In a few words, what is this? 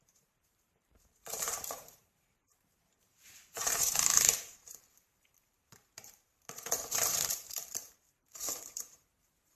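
rustling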